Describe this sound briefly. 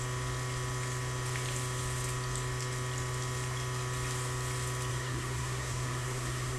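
Steady electrical hum.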